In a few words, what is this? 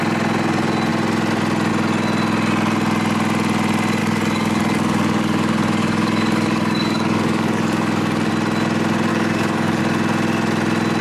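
lawn tractor engine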